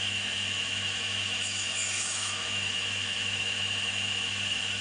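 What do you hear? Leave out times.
Table saw running with its blade tilted to 9 degrees, bevel-cutting the edges of a narrow piece of timber on a crosscut sled: a steady motor hum and whine, with four bursts of blade cutting through wood, the last the longest.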